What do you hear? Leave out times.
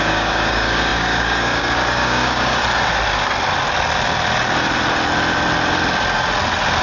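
Ural sidecar motorcycle's flat-twin engine running.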